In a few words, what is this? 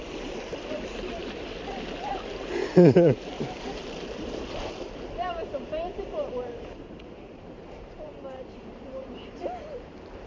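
creek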